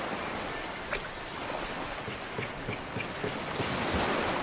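Shallow sea water lapping and washing close to the microphone, with a louder rush of water about three and a half seconds in.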